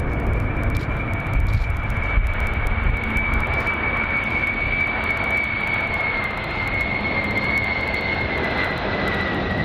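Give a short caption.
Boeing VC-25A (747-200) jet on landing approach, its four turbofan engines running with steady noise and a high whine that slowly falls in pitch as it passes.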